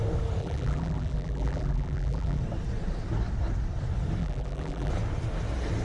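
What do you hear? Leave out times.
Motorboat running at speed over choppy water, heard from a camera mounted on board: a loud, steady rumble of engine, rushing wind and the hull on the water.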